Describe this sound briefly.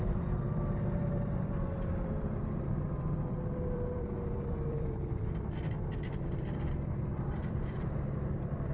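Cabin sound of a Mercedes-Benz O405N2 city bus running at motorway speed: the steady rumble of its OM447hLA six-cylinder diesel and the road, with whining drivetrain tones that drift up and down in pitch.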